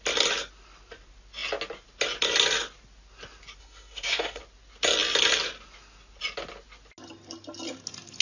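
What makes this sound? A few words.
pet bowl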